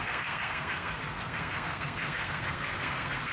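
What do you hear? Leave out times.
Narrow-gauge 298-class steam tank locomotive working hard, with a fast, steady rhythm of exhaust chuffs over the hiss of steam and the wheels running on the rails.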